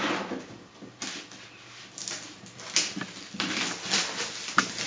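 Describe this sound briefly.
Clear plastic shrink-wrap being torn and peeled off a cardboard board-game box, crinkling irregularly throughout.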